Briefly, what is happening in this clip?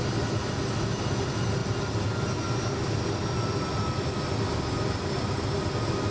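Airbus A320 full flight simulator's cockpit sound on final approach: a steady jet-engine and airflow rumble, with a faint higher whine slowly falling in pitch.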